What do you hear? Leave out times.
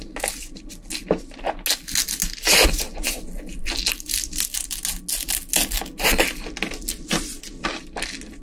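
Close-up eating sounds of crispy Korean fried chicken: crackling bites and crunching chews, with meat being torn, in irregular clusters and several louder crunches along the way.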